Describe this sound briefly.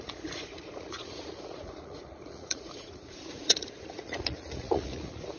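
Steady outdoor rumble of wind and sea, with a few sharp clicks and rustles as fishing pliers and a plastic bag are handled.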